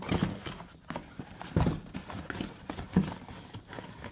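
A small cardboard box being handled and pried open by hand: irregular knocks, taps and scrapes of cardboard on cardboard, with a few louder knocks.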